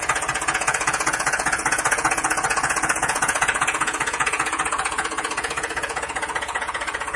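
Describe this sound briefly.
A motor running steadily with an engine-like chug.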